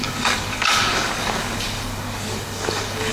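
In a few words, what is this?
cassette player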